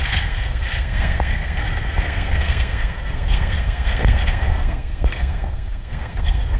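Wind buffeting the microphone over a steady low rumble from a small boat on open water, with two dull knocks about three and a half and four and a half seconds in.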